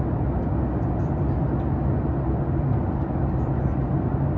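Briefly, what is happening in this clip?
Steady cabin noise of a Boeing 737 MAX 8 in flight: the constant hum of its CFM LEAP-1B engine and the rush of air past the fuselage, heard from a window seat beside the engine.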